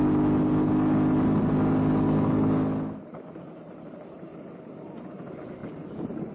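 Small motorcycle engine running at a steady cruising speed. About three seconds in it gives way to a quieter, even rush of wind and tyres as a mountain bike rolls down a dirt trail.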